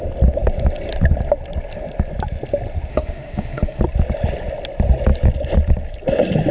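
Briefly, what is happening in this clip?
Water heard from underwater through a GoPro's waterproof housing: muffled sloshing and gurgling with low rumbling and scattered clicks as a snorkeler swims just under the surface.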